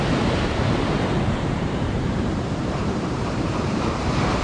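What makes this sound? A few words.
ocean waves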